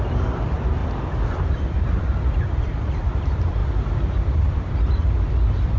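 Steady low wind rumble on the phone's microphone, with no distinct event; only a couple of faint ticks near the start.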